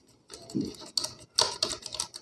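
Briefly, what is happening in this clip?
Irregular clicks, taps and scraping of a bare copper wire end being handled and fitted into a switch's screw terminal on a plastic switch board.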